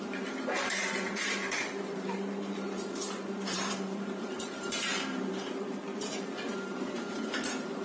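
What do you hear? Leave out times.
Irregular metal clinks and clanks as a large-format printer's steel stand is assembled: bolts, tools and frame parts knocking against the steel.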